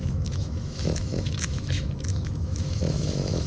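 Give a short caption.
Newborn French Bulldog puppies suckling at their mother's teats: many small wet clicks and smacks from their mouths over a steady low rumble, with a couple of brief grunts.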